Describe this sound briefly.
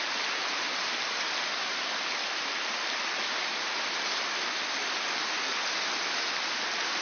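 Shallow mountain creek rushing over rocks in white-water riffles, a steady rush of water.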